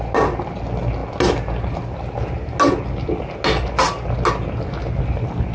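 Metal spatula knocking against a wok while stir-frying, six separate sharp clinks at uneven intervals.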